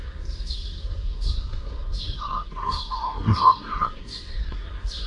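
A small bird chirping over and over, one quick high falling chirp about every two-thirds of a second. A few lower, wavering whistled notes come in the middle.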